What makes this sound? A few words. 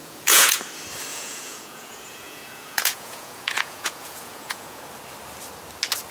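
airsoft gun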